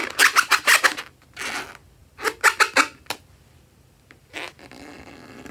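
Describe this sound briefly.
Hands rubbing and handling a filled rubber balloon.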